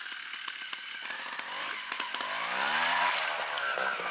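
Trials motorcycle engine running as the bike climbs a brushy hillside, revving up about two and a half seconds in and easing back off a second later. Scattered sharp clicks throughout.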